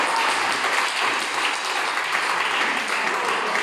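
Applause from a room of people: many hands clapping at once, with the lecturer clapping along.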